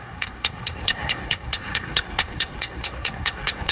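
A flint blade struck repeatedly against an iron pyrites nodule to throw sparks: a fast, even run of sharp clicks, about four to five a second, starting about half a second in.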